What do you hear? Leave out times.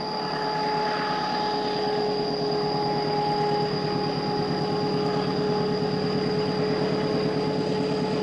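A KAI CC203 diesel-electric locomotive working hard up a grade as it hauls a passenger train past.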